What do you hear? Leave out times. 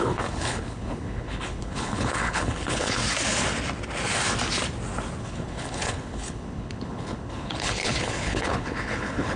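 Vintage paper pages of a thick handmade junk journal being turned by hand.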